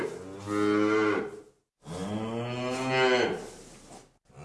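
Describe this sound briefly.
A cow mooing.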